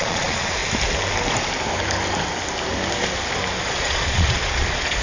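Freshly added marinated beef pieces and sliced onions sizzling in hot vegetable oil in a frying pan: a steady hiss with fine crackles throughout.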